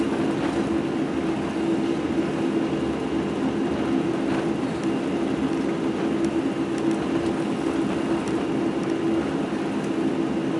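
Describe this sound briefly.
Boeing 747-8i cabin noise while taxiing, heard from a window seat over the wing.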